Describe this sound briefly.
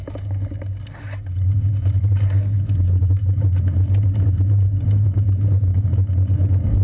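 Low, heavy rumble of road vibration and wind buffeting, picked up by a seat-post-mounted GoPro Hero 2 in its housing on a moving bicycle.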